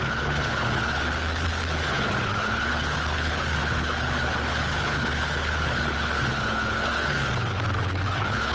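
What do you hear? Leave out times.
String trimmer (weed eater) engine running steadily at high speed while its line cuts through weeds, a loud whine that wavers slightly in pitch.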